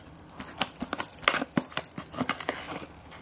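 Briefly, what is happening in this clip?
Fluffy slime being squeezed and poked by hand in a plastic tub, giving many small sticky clicks and pops.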